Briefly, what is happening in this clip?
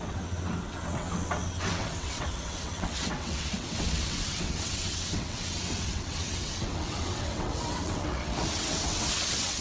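Two steam locomotives, a C56 and a D51, pulling out slowly close by: a low rumble under hissing steam, with irregular puffs and knocks.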